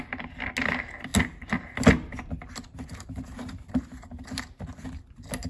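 Plastic safety cap of a Bissell Steam Shot handheld steam cleaner being turned back onto its water tank: a run of irregular plastic clicks and taps, the loudest about one and a half seconds in.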